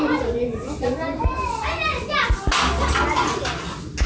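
Children's voices talking and calling in the background, with one short sharp noise about three seconds in.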